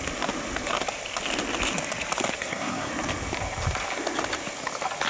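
Footsteps on snow-dusted river ice: irregular crunching steps with scattered light clicks and a few dull low thumps.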